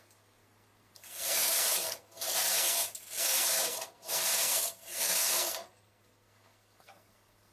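Singer 155 bulky knitting machine carriage pushed back and forth across the needle bed, knitting rows of a narrow mitten thumb. There are five loud sliding passes about a second apart, starting about one and a half seconds in.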